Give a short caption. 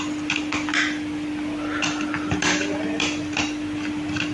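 Small screwdriver working the screw terminals of a Carel IR33 controller's plastic terminal block as sensor wires are fitted and tightened: faint, irregular clicks and ticks.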